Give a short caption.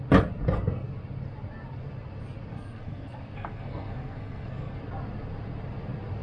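Steady rushing noise from the stove under a pot at a rolling boil with a steamer tier on top.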